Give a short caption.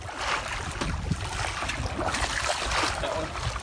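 Seawater lapping and sloshing against the hull of a small bamboo outrigger boat, with scattered light knocks.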